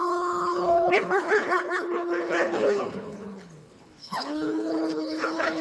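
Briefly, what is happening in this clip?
A pack of wolves howling in chorus, several long howls overlapping and sliding up and down in pitch.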